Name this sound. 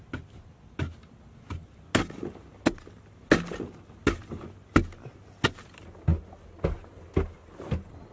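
digging tool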